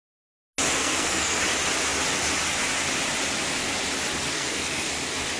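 A steady, even rushing hiss that starts abruptly about half a second in, after total silence, and holds level from then on.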